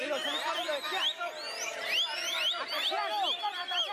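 White-rumped shamas (murai batu) singing: a loud, unbroken tangle of rapid whistled phrases, sharp rising and falling glides and short trills, several birds overlapping.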